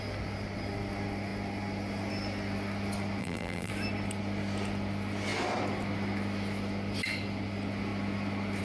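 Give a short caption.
Metal parts and tools clinking and knocking on a steel workbench as a laser welding gun and its nozzle tips are handled, with a few sharp clicks and short rustling bursts. A steady low electrical hum runs underneath.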